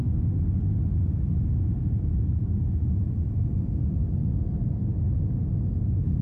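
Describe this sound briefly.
Inside the cabin of a Boeing 787-9 on its takeoff roll: a loud, steady low rumble of the jet engines and the wheels running down the runway.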